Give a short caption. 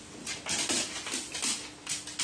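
A crow's beak and claws tapping and clicking on a wooden floor.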